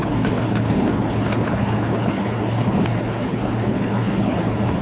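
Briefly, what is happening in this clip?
A steady low hum with background noise, and now and then a faint click as the layers of a plastic 2x2 Rubik's cube are turned slowly by hand.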